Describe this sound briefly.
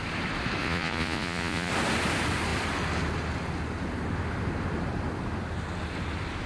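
Ocean surf on a beach: a steady hiss of the sea.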